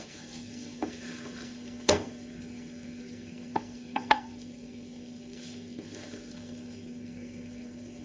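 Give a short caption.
Wooden spatula scraping thick, freshly cooked carrot halwa around a steel kadai and scooping it onto a plate, with a few sharp knocks.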